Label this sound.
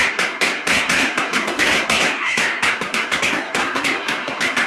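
balloon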